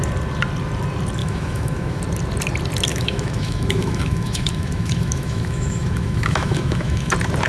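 Tap water running into a sink full of plastic toys as they are rubbed and handled, with a few light clicks of plastic knocking together, more of them near the end.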